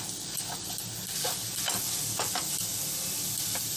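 Spatula tapping and scraping against a non-stick kadhai while stirring mashed potato and gram flour in a little hot oil: about nine irregular clicks, the loudest a little past one and a half seconds in.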